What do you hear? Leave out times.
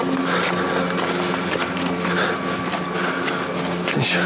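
Footsteps of a person walking on a path.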